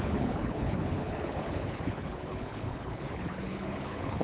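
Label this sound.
vehicle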